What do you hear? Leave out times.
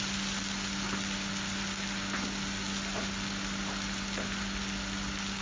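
Onion and tomato masala sizzling steadily in a frying pan over a gas flame.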